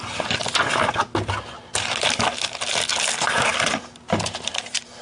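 Paper and plastic packaging rustling and crinkling as a cardboard box is unpacked: a paper card insert is lifted out and the plastic-sleeved mini chalkboards underneath are handled. The rustling is busiest in the middle and thins out near the end.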